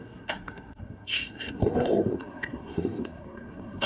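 Handling noise from a handmade paper journal: paper rustling with scattered light clicks and taps as a ribbon is threaded with a needle through holes in its spine.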